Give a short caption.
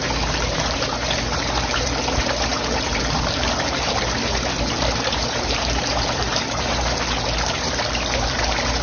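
Tiered garden water fountain running: water pouring from the top spout into the bowl and trickling off the bowl rims in a steady, unbroken splash.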